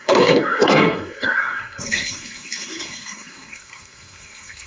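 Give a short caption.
Cooking sounds at a pan of prawn and broad bean curry.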